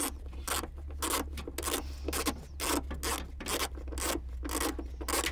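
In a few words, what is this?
ratchet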